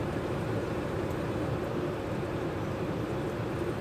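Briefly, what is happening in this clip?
Steady drone inside a truck cab, the engine idling and the air conditioning running.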